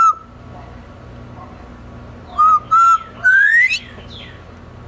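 Double yellow-headed Amazon parrot whistling: a two-note phrase at the start, a slightly higher note then a lower held one, then about two seconds in two short notes followed by a long rising whistle.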